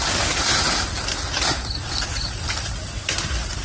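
Handling noises over quiet outdoor background: a few soft rustles and one sharp click about three seconds in, as a rambutan's flesh is pulled out of its split rind.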